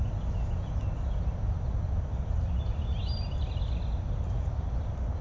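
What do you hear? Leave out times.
Songbirds singing over a steady low rumble.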